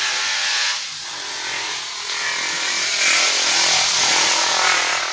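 A small engine running, its pitch rising and falling about halfway through, over a steady hiss.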